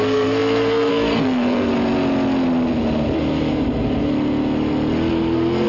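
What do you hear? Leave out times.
Limited Late Model stock car engine heard from on board, revving up along each straightaway and dropping off into the turns, several times over.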